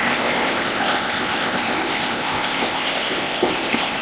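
Three-wheel road roller's diesel engine running steadily as the roller rolls over fresh asphalt, fading slightly as it moves off, with a couple of brief knocks near the end.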